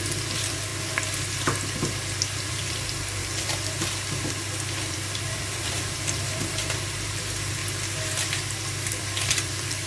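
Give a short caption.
Sliced onion and chicken sizzling steadily in hot oil in a pot, with a few light clicks.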